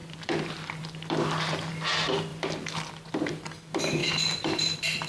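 Wooden spatula stirring and scraping thick meat sauce in an aluminium pan: a series of irregular, short strokes over a steady low hum.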